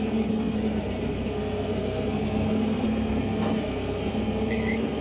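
An engine idling with a steady hum.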